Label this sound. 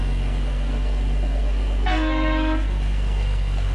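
truck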